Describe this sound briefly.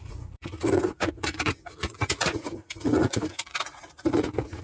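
Rapid, irregular clicks, taps and rustles of a plastic electrical gang box being handled and power-cord wires being pushed into it, sped up to triple speed.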